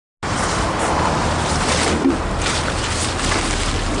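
Silence for about half a second, then rustling and soft knocks of camping gear and plastic bags being handled, over a steady low outdoor rumble.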